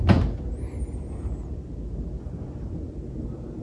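Wooden kitchen cabinet door being handled: a single short knock about a quarter of a second in, then only faint room tone.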